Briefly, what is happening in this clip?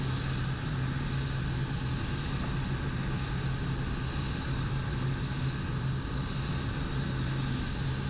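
SATAjet 5500 gravity-feed spray gun hissing steadily as it sprays clear coat at 30 psi with fluid and fan wide open, over a steady low hum of the spray booth's air.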